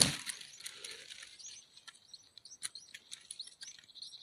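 Red-whiskered bulbul nestlings begging: a rapid run of thin, high cheeps, opening with a brief loud rustle.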